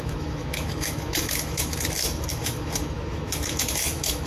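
Dry bay leaves crackling and crinkling as they are sorted and broken by hand: a string of irregular crisp clicks, loudest a little past two seconds in, over a steady low hum.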